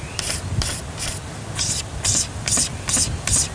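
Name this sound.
scraper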